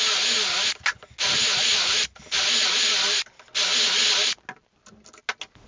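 Cordless drill running in four short bursts of just under a second each, with a wavering motor whine, as it drills dowel holes into fir through the guide bushings of a metal doweling jig.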